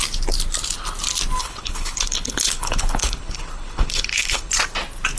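Raw black tiger prawn being torn apart and bitten by hand at the mouth: shell cracking and tearing in irregular crackles, with close-up chewing and biting clicks.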